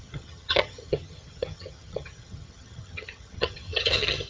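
Scattered light clicks and taps from handling a tape measure, with a brief scratchy rustle about four seconds in.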